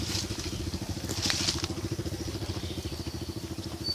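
Small motorcycle engine running with a steady, fast low putter while riding along a rough dirt track. A brief scraping rattle comes about one and a half seconds in.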